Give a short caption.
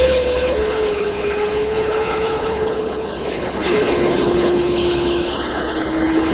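Shakuhachi (Japanese end-blown bamboo flute) playing slow, long held notes, about four in all, each lower than the one before.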